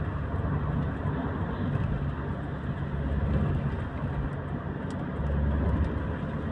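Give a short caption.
Steady road noise inside a moving car's cabin at motorway speed: tyre noise with a low, steady engine drone.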